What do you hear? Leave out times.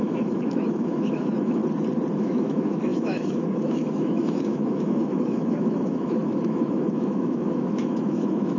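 Steady cabin noise inside an Airbus A320-family airliner during the climb after take-off: the engines and the airflow past the fuselage make an even, loud rush, with a steady hum running under it.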